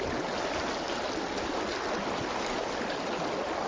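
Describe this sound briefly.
Shallow river running steadily, its current rushing and breaking around a wader's legs.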